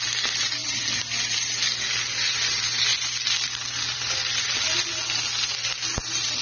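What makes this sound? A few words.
frying chicken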